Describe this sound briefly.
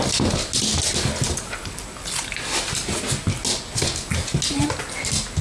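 Siberian husky puppy moving about and making small dog sounds.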